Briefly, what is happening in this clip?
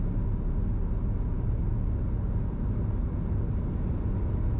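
Car driving, a steady low rumble of road and engine noise.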